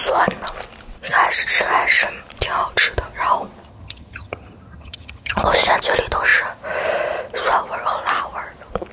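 A woman speaking softly, half-whispering, close to the microphone, in two stretches with a pause between. Wet mouth clicks and a little chewing come through between the words.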